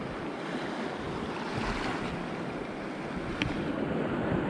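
Shallow reef water lapping and washing, with wind on the microphone. A brief high tick sounds about three and a half seconds in.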